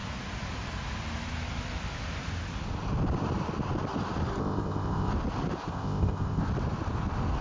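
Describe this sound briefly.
Car driving along a road: steady tyre and wind noise.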